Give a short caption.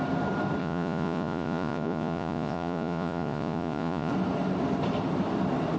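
Kintetsu electric commuter train heard from the driver's cab as it gathers speed: the traction motors whine in a slowly rising pitch over the steady rumble of the wheels on the rails.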